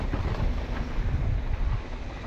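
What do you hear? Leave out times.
Wind buffeting the camera microphone with the rumble of mountain bike tyres on a dirt and gravel trail during a fast downhill run.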